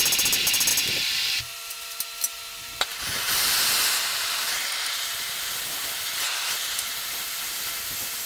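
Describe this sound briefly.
Oxy-fuel torch flame hissing steadily while it heats a bundle of steel rods, with a few faint clicks.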